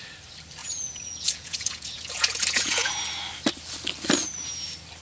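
Small splashes and drips of a hooked fish being drawn across the water surface on a float rod. A thin high whistle that slides down in pitch, likely a bird call, repeats about every one and a half seconds.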